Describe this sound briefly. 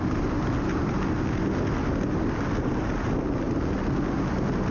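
Personal watercraft engine running at speed, with wind on the microphone and water rushing past the hull.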